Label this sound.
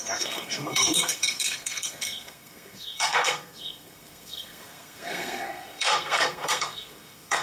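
ratchet wrench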